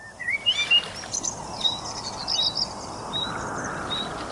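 Birds chirping, a string of short rising and repeated calls over a steady outdoor hiss, fading in from silence.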